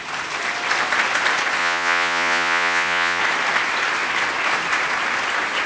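A large audience applauding: steady, dense clapping that starts at once and keeps up evenly.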